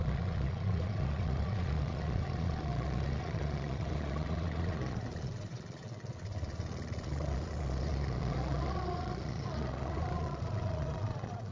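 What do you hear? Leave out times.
Iseki 35 tractor's diesel engine running under load while pulling a disc plough through dry soil.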